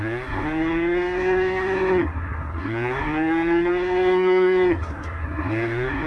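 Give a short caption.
Dairy cows mooing.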